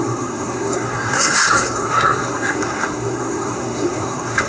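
Short scrapes and light taps of a plywood centering ring being slid along a model rocket's motor mount tube and a wooden fin being set against it, over faint steady room tone. The loudest scrape comes about one and a half seconds in, with a few smaller ones after.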